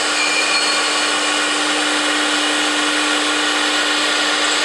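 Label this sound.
CNC router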